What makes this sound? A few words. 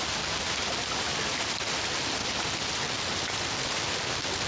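ambience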